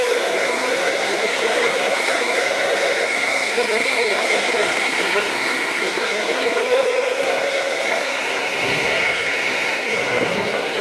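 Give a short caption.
Go-kart engines running around an indoor track, a whine whose pitch rises and falls as the karts accelerate and slow for the corners.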